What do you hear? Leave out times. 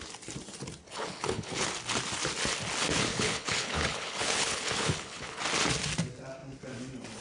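A cardboard shipping box being opened by hand: packing tape tearing, cardboard flaps scraping and plastic air-pillow packing crinkling.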